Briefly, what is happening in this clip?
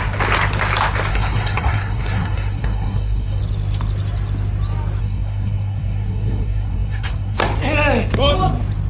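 Spectators applauding at a tennis match.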